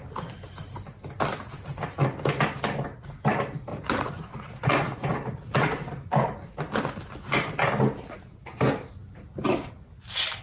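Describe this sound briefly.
Hands rummaging through objects on a table in search of dice: a run of irregular rustles, taps and small knocks.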